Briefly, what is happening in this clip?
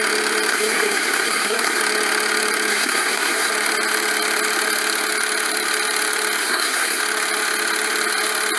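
Steady, unchanging whir of a running Super 8 film mechanism.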